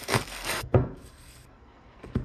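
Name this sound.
packaging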